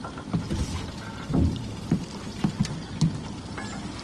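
A few soft knocks and bumps on a small fishing boat, spaced irregularly, over a quiet background.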